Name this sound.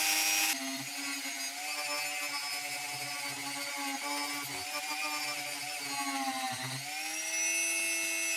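rotary tool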